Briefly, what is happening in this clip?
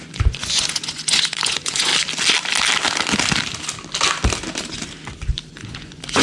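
Foil wrapper of a 2020 Donruss baseball card pack crinkling and tearing as it is worked open by hand, in irregular crackly bursts, with a few soft thumps.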